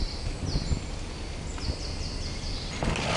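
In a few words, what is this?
songbird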